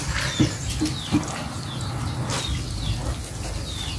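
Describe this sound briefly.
A chicken clucking nearby.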